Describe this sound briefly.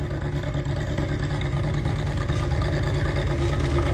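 Ferrari sports car's engine idling steadily.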